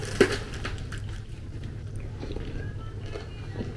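Someone bites into and chews a piece of freshly baked minced-meat pide with a crisp crust. A burst of crunchy bites comes in the first second, followed by faint chewing.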